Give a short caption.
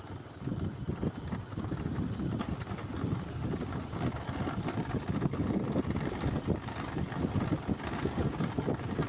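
Steady engine rumble and wind noise from a vehicle moving along the road.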